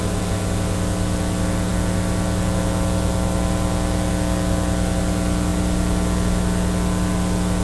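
Steady electrical mains hum with many harmonics and faint hiss, low in level, running unchanged with no other events.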